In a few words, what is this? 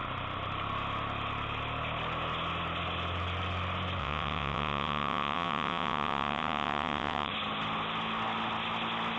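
motorcycle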